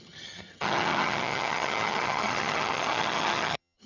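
Power tool cutting a groove into the worn steel-backed bushing inside a C4 transmission's tail shaft extension housing: a loud, steady grinding noise that starts about a second in and cuts off abruptly just before the end.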